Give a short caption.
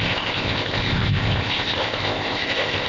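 Bicycle rolling along an unpaved gravel path: tyre crunch with scattered light clicks and rattles from the bike.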